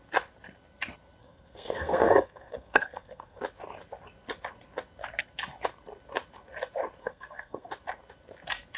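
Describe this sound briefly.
Close-up eating sounds: a person chewing and crunching food in many quick crackles, with a few louder, longer bursts of mouth noise now and then.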